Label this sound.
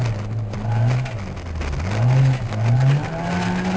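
rally car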